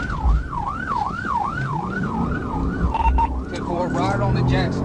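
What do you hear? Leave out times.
Police cruiser's siren heard from inside the pursuing car.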